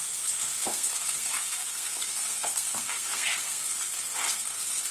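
Corned beef hash frying in a skillet, a steady sizzle, with a few soft scrapes of a wooden spoon stirring it.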